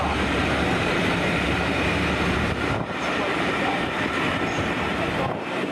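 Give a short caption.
Locomotive-hauled passenger coaches running past close by at speed: a steady loud rush of wheels on rail.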